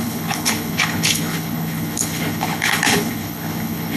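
Scattered small clicks and taps of a screwdriver and hands working the screws out of the underside of a Compaq C700 laptop's plastic case, the loudest cluster of clicks about three seconds in. A steady low hum runs underneath.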